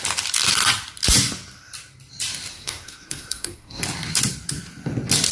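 Plastic wrapping being peeled and torn off a plastic toy surprise egg: crinkling and crackling in quick irregular bursts, with a sharp click about a second in.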